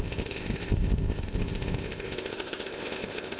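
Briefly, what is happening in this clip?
Yamaha BWS scooter's small two-stroke engine idling steadily.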